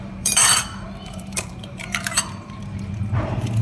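A raw egg cracked open over a ceramic bowl: one loud sharp crack about half a second in, then a few light clicks of shell and a fork against the bowl.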